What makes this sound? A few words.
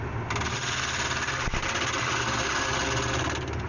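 power tool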